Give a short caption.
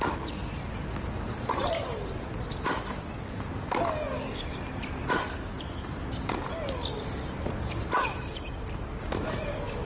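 A long tennis rally on a hard court.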